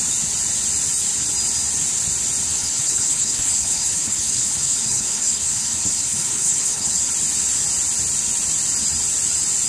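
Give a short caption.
Gas-fired smelting furnace burner running steadily with a low rumble.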